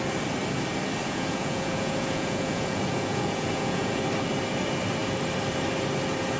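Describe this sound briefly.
DMG Gildemeister Twin 65 CNC lathe running: a steady whir with a constant mid-pitched tone and no pauses.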